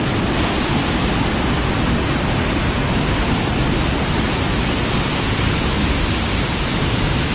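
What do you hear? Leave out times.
Steinsdalsfossen waterfall pouring close by: a loud, steady rush of falling water with a deep rumble underneath.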